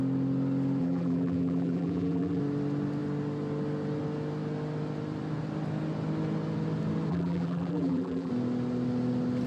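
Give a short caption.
BMW E39 520i's M54 straight-six exhaust, straight-piped in stainless steel with the mufflers deleted and two resonators, pulling through the gears.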